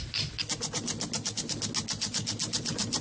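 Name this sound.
nail file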